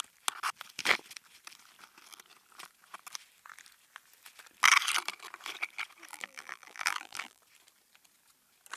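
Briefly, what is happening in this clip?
Handling noise on a small recording device's microphone: irregular rustling, crinkling and clicks.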